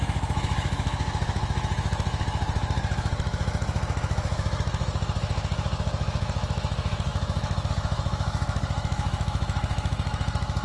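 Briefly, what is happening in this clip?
Two-wheel power tiller's single-cylinder diesel engine running steadily under load as it tills the field.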